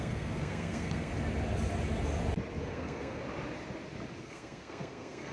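Low, steady rumble of city street traffic with an elevated train running overhead. About halfway through the rumble drops away suddenly, leaving a quieter, even background hum.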